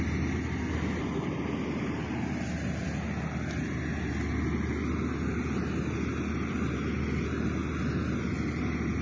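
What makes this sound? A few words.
vehicle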